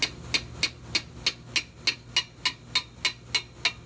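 Light, rapid metal-on-metal taps, about three a second, on the valve plate of a Copeland semi-hermetic compressor, knocking it gently to free it from the compressor body. A steady low hum runs underneath.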